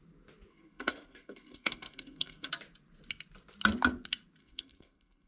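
Chili being tipped and scraped out of a container into a metal pot: a run of short, sharp knocks and clatters as the container taps against the pot, with soft wet plops, heaviest about one and a half and three and a half seconds in.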